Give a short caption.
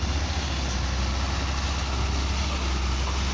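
Heavy diesel engines of an excavator and a dump truck running steadily, with a deep low rumble.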